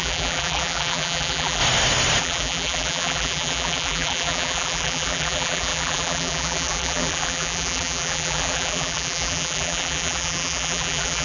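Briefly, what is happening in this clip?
Iwata Revolution BCR siphon-feed, double-action airbrush spraying paint.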